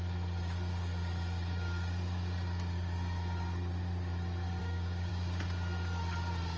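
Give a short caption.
Skid steer engine running steadily at a constant low hum.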